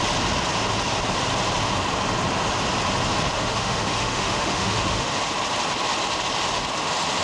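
Steady rushing wind and road noise from a moving vehicle, even and unbroken throughout.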